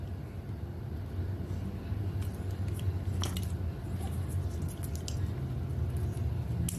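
Hand crimping tool squeezing a metal crimp sleeve onto heavy monofilament fishing line. Its jaws and handles give a few sharp clicks, and the loudest clicks come near the end as the tool is put down on the mat. A steady low hum runs underneath.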